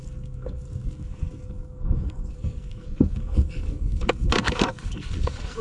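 Wind and water noise around an open bass boat, a low rumble with a faint steady hum throughout, with scattered knocks of gear on the deck and a burst of rattling and scraping about four and a half seconds in as fishing gear is handled during the fight with a hooked fish.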